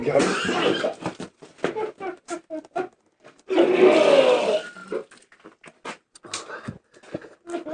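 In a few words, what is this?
human voice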